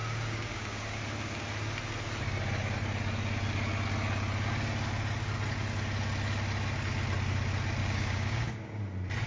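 1963 Chevrolet C10 pickup doing a burnout on a concrete floor: the engine is held at high, steady revs while the rear tyre spins with a steady rushing hiss. Near the end the revs drop away and the sound turns uneven.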